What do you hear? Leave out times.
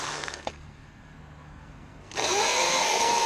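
Portland 14-inch corded electric chainsaw running in long cuts through tree logs, its motor whine wavering and sagging in pitch as the chain works through the wood.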